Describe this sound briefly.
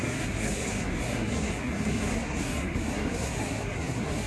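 Steady low drone of a ship's machinery under way, two even hum tones under a constant rushing noise.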